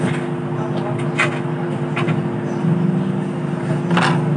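Steady hum over a low background rumble, with two short clicks, one about one and a half seconds in and one near the end.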